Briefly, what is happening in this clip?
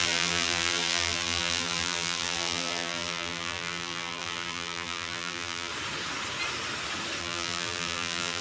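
APSRTC Super Luxury bus and heavy trucks driving through standing floodwater: diesel engines running under a steady hiss of tyres throwing up water.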